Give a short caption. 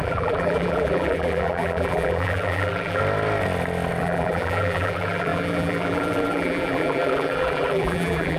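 Small-displacement dirt bike engine, heard from a camera mounted on the bike, revving hard as the rider races. Its pitch climbs and drops over and over as the throttle is opened and closed and the gears change, with rushing wind over it.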